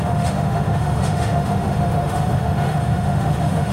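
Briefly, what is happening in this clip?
Loaded flat wagons of a track-repair train rolling slowly past on the rails: a steady rumble with a constant whine.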